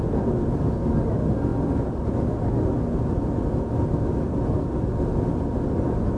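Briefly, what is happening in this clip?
Running sound of a JR Shikoku 7000 series electric train with Hitachi GTO-VVVF control, heard from inside the car: a steady rumble of wheels and running gear under a faint steady hum, holding even with no rise or fall in pitch.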